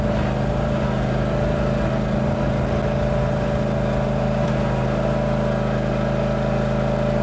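Ariens zero-turn riding mower engine running steadily at a constant speed while the mower tows a homemade chain-link-gate drag harrow.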